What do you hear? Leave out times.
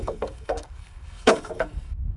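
Axe chopping into a log.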